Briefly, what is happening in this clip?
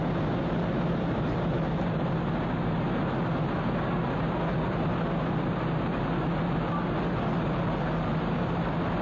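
Steady low hum and rushing noise of a large car ferry's engines and machinery heard from the deck.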